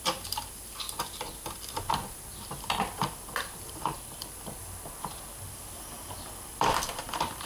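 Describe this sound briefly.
Scattered light clicks and taps of a replacement logic board and its ports being worked into a late-2006 17-inch iMac's metal chassis.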